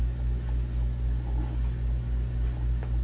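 A steady low rumbling hum, its level wavering about three or four times a second.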